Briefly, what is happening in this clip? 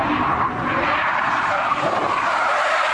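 Car tyres screeching on asphalt as a car drifts sideways at speed, one long continuous skid.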